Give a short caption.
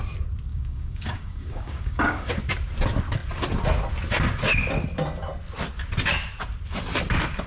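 Irregular footsteps, scuffs, knocks and rustles of people clambering under and over stored equipment in a cluttered barn, with no steady rhythm.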